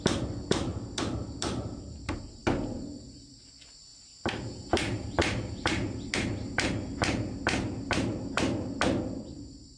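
Hammer blows driving nails into a wooden batten on a plank wall, sharp knocks about two to three half a second in runs, with two short pauses between runs. Insects drone steadily at a high pitch in the background.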